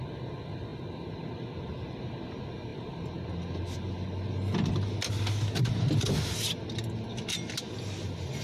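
A car idling, heard from inside the cabin as a steady low hum. From about halfway through, a run of sharp clicks, rattles and knocks joins it, loudest at about five and a half and six seconds in.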